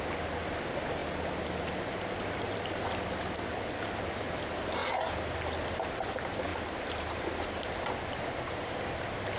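River water gently lapping and gurgling around a small boat, a steady low wash. One short louder sound about four and a half seconds in, followed by a few faint clicks.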